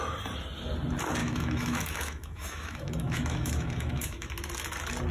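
Zipper-seal plastic bag of fish being handled and sealed: plastic crinkling, with one sharp snap about half a second in. A low steady hum runs underneath.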